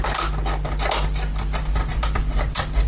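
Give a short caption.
Scissors cutting through the hard clear plastic of a sealed blister pack: an irregular series of sharp snips and cracks of the plastic.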